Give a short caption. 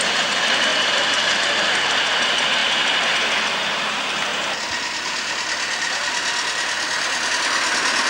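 Miniature ride-on locomotives running past on a ground-level track: a steady mechanical running noise.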